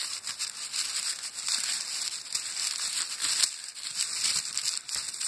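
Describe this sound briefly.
Butterfly-printed wrapping paper crinkling and rustling in the hand as a lace-tied parcel is unwrapped.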